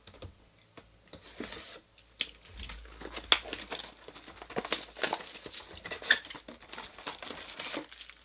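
Plastic shrink wrap being pulled and torn off a cardboard box of trading cards: dense crinkling and crackling with sharp snaps, starting about a second in and dying down near the end.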